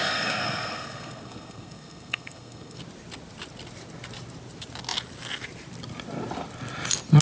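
A brass euro lock cylinder being gutted: quiet handling and faint scraping as a plug follower pushes the core through, then a quick cluster of sharp metallic clicks near the end as the plug comes out and a pin falls free.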